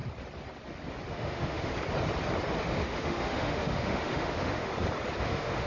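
A fast-flowing river in flood rushing through whitewater rapids: a steady rush of churning water that grows louder about a second or two in.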